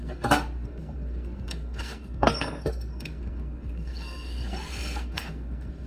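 Two sharp knocks of tools being handled on a wooden workbench, about a half and two and a half seconds in, with smaller clicks between, then about a second of rattling from a cordless drill as a bit is set in its chuck.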